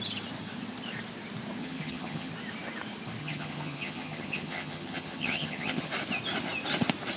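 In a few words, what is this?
horse hooves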